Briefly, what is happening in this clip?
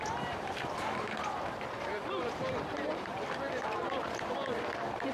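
Distant, indistinct voices of spectators and players calling and chattering across an open ball field, with a few short sharp clicks.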